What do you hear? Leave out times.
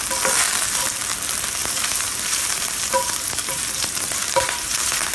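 Sage leaves, rosemary and thyme frying in hot oil: a steady sizzle, crisping the herbs. Light clicks and small clinks of a utensil stirring against the pan are scattered through it.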